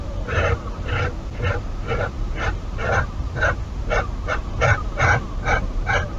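Ink pen scratching across paper in short hatching strokes, about two a second, faint.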